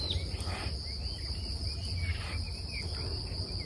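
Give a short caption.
A steady high-pitched insect drone, unbroken throughout. Faint short rustles and knocks are scattered over it.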